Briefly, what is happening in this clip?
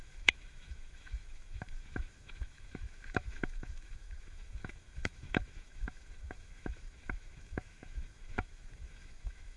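A mountain bike ridden over a rough gravel and dirt track, picked up through a handlebar-mounted camera: a constant low rumble of vibration with frequent sharp rattles and knocks as the bike goes over bumps.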